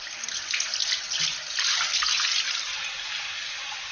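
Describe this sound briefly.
Water running from a mixer tap into a stone basin.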